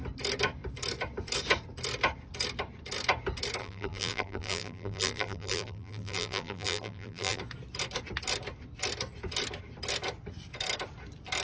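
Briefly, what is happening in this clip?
Hand ratchet clicking as it backs out the bottom brake caliper bracket bolt.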